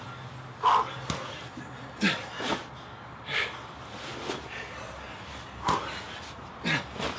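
Sandbag power cleans: repeated heavy thuds and slaps of the bag as it is caught at the chest and set down on the brick, mixed with sharp, forceful exhalations, about one every second.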